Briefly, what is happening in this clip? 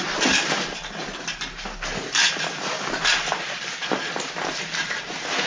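Rustling of fabric and bag straps as a backpack and a shoulder bag are pulled on, with scattered clicks and knocks from buckles and handling.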